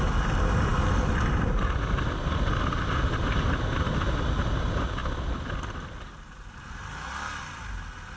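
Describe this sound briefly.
Yamaha MT-07 parallel-twin motorcycle engine running under way, with heavy wind noise on the microphone.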